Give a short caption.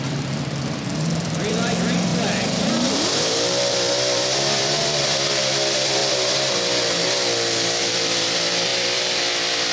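Mini rod pulling tractor's engine idling.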